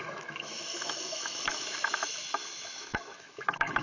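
Scuba diver breathing through a regulator underwater: a steady hiss of breath drawn through the regulator for a couple of seconds, with scattered sharp clicks, the loudest about three seconds in and several near the end.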